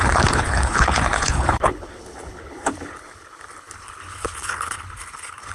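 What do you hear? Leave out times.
Handling noise: rustling clothing and knocks on the phone as it is moved about.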